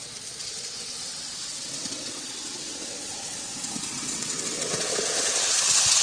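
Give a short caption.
KATO N-gauge D51 498 steam locomotive model running on its track.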